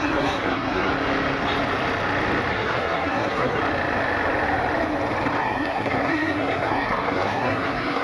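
Yamaha Factor 150's single-cylinder engine running while riding, under a steady rush of wind noise over the camera microphone.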